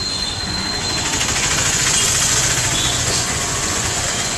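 Busy street traffic: motor scooters and auto-rickshaws running past, swelling louder about two seconds in.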